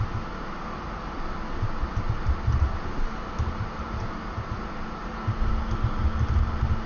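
Typing on a computer keyboard: quick bursts of keystrokes with short pauses between, over a faint steady hum.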